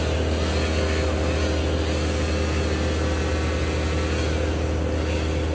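Steady drone of heavy machine engines, a 300 hp Bandit brush chipper and a mini loader running together with constant low engine tones and no change in pitch.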